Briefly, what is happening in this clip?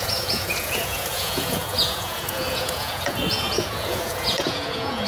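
A slotted wooden spatula scrapes and knocks against a steel kadai as cauliflower in masala is stirred and fried in oil, over a steady hiss.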